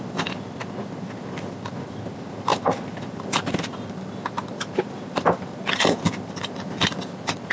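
Scattered small clicks and clinks of a screwdriver working screws out of a plastic projector lens barrel and the barrel parts being handled, the loudest about five and a half seconds in.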